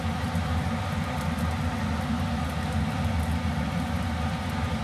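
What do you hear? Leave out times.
Steady low hum of a kitchen range hood fan.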